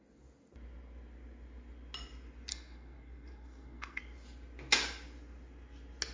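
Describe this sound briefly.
Scattered sharp clicks and taps of small plastic makeup containers and applicators handled against a clear slime dish.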